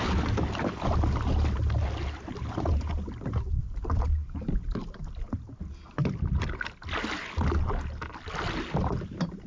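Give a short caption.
Water slapping and lapping against the hull of a drifting jet ski, with wind gusting unevenly on the microphone.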